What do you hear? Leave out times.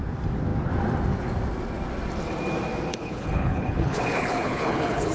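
Steady low rumble of a small boat's outboard motor running, with wind and water noise.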